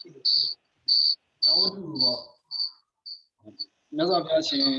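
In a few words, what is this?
insect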